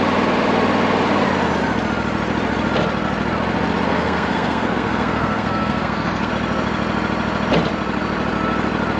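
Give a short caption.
Wood-Mizer LT40 portable bandsaw mill running, its band blade cutting through a log with a steady mechanical running sound and a faint whine.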